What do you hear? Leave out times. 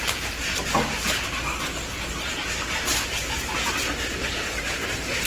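A group of American bully puppies panting and moving about, with scattered light clicks and rustles.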